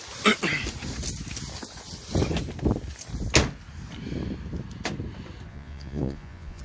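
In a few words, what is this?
car chime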